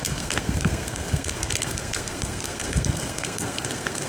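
Low, fluctuating rumble of wind on the microphone with irregular sharp ticks and clicks, several a second.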